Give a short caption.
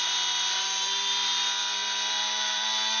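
Electric motor and propeller of an E-flite UMX PT-17 Stearman ultra-micro RC biplane running under throttle during a bench test: a steady whine that rises slowly in pitch.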